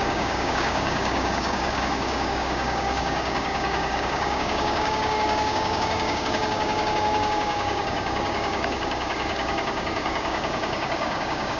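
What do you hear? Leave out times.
Kenworth cab-over truck's diesel engine running steadily at low revs as the rig reverses slowly.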